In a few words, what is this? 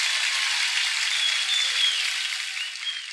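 audience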